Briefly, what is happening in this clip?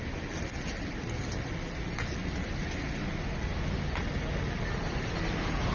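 Parathas frying on a large flat griddle: a steady sizzle over a low rumble, with a few sharp ticks scattered through it.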